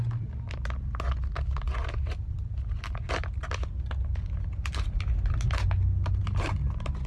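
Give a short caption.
A Garnier sheet-mask sachet being torn open and crinkled in the hands: a scattered run of sharp crackles and rips.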